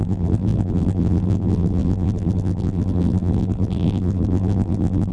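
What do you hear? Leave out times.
Hughes 269B light helicopter's four-cylinder Lycoming piston engine and rotors heard from inside the cockpit: a steady, loud drone with a strong low hum, running evenly in flight.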